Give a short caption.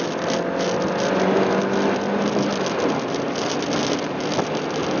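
2005 Honda Jazz 1.3 four-cylinder engine pulling under load on a racetrack lap, with tyre and road noise and light cabin rattles.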